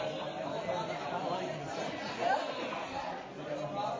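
Many diners talking at once: a steady hubbub of overlapping conversation, with one voice rising briefly above it about two and a half seconds in.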